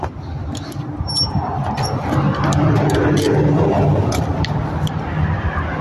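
Bicycle rattling and clicking as it rolls over paving stones and wooden boardwalk planks, with a broad rush of traffic noise that swells and fades around the middle.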